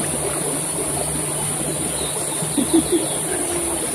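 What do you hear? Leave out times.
Shallow rocky river flowing, a steady hiss of water, under a steady high insect drone.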